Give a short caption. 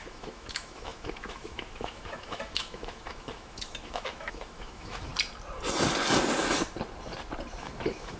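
Close-up eating sounds of a person eating spicy instant ramen noodles: wet chewing and lip-smacking clicks.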